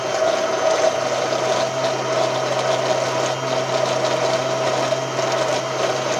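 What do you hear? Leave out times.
Stick blender running in a plastic pitcher of soap base, blending in freshly added propylene glycol.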